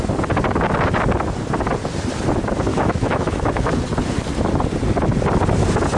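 Wind buffeting the microphone in gusts, with a heavy low rumble, over the rush and splash of the sea along the hull of a sailing yacht under sail.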